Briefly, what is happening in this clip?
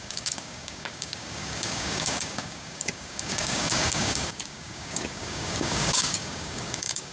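Wood fire crackling in the stokehole of a wood-fired pottery kiln at full firing heat, about 900 °C, with sharp irregular pops over a rushing of flame that swells and fades.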